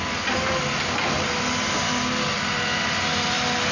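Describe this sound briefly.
Caterpillar 312E excavator's four-cylinder diesel running steadily with a constant whine while the boom, bucket and upper structure are worked.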